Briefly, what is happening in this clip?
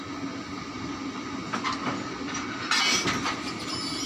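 Steady hum of a standing EP20 electric locomotive's machinery.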